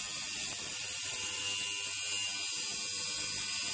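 Milwaukee angle grinder with a thin cut-off disc cutting through a square steel tube, a steady, loud, high-pitched grinding hiss of the wheel biting into the metal.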